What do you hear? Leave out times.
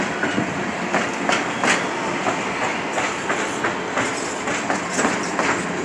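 Passenger train cars rolling slowly past close by, their wheels clacking irregularly over the rail joints.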